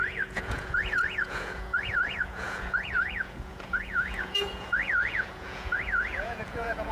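Car alarm sounding: a siren that sweeps up and down in quick pairs, about one pair a second, over low traffic rumble.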